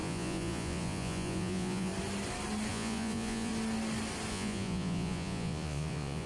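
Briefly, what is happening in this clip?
Toyota Avanza engine running on a hub dynamometer during a dyno pull.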